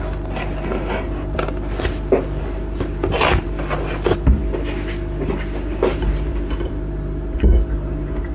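Scattered light knocks and rustles of hands and objects moving on a kitchen counter, over a faint steady hum. There is one loud thump near the end, as hands reach in to take hold of a fish on the plate.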